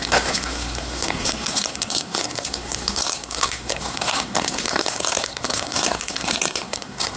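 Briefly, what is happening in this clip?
Waxed-paper trading-card pack wrapper being torn open and crinkled by hand.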